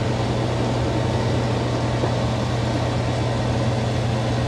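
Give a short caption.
Robot vacuum running.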